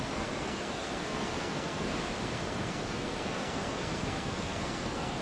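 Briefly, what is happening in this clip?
Swollen mountain creek rushing through whitewater rapids just below a footbridge: a steady, loud, unbroken rush of water.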